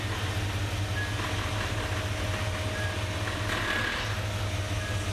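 Engine of an old American full-size van running at a steady low idle while the van creeps forward; a smooth, even note that sounds pleasant rather than loud.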